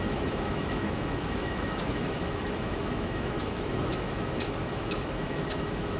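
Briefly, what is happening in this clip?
Jet engines of an easyJet Airbus A320-family airliner running at taxi power: a steady rumble with a faint high whine. Irregular sharp ticks sound throughout.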